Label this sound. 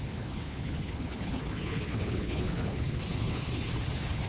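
engine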